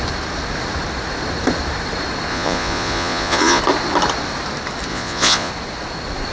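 A fork clinking against the aluminium wok and the cutlery beside it: a few light, sharp metal clicks, with a quick cluster of them about three and a half seconds in, over a faint steady hiss.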